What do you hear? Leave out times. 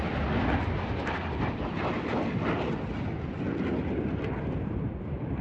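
Loud jet noise of Blue Angels F/A-18 Super Hornets flying past, a continuous rushing sound.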